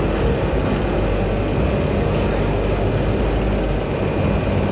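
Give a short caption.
Steady mechanical drone of a Mack hyper coaster's lift hill hauling a train up, under the chatter of a crowd.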